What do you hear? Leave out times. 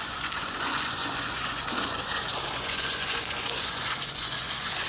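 Garden hose spray rinsing foamed coil cleaner out of a dirty evaporator coil.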